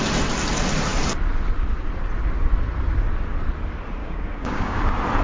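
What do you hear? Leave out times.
Rain with rumbling thunder.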